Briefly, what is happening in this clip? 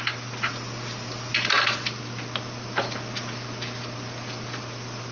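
Scattered light metallic clinks and taps of a mounting bolt and tool against the metal of a power steering pump as the bolt is set in by hand.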